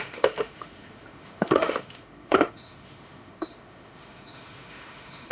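Cordless power tools being handled and set down: a few separate knocks and clatters, the sharpest about two and a half seconds in.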